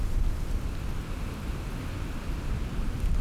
Interkultureller Garten Golgi-Park, Dresden, Deutschland - (431) Security tape rustling on a wind
Recording of a security tape rustling on a wind.
recorded with Sony D100
sound posted by Katarzyna Trzeciak